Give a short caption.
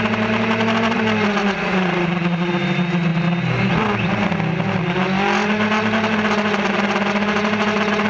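Quadcopter's electric motors and propellers whirring loudly, heard from a camera on the drone's frame, the pitch wavering up and down as the motors speed up and slow down in flight.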